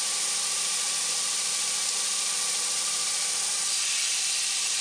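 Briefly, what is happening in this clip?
Belt grinder running steadily, a motor hum and belt whir under a constant hiss.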